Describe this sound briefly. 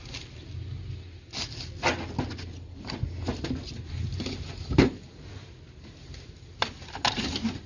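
Household items being rummaged through by hand: woven baskets and a plastic bucket shifted and knocked together, giving irregular clicks, knocks and rustles over a low rumble.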